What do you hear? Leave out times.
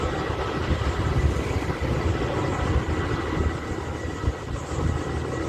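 A coaxial-rotor Kamov firefighting helicopter flying with a water bucket slung beneath it: a steady rotor beat under a high turbine whine.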